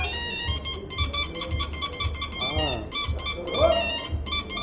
:jaramanah: :mazins sound gimmick: - twentysix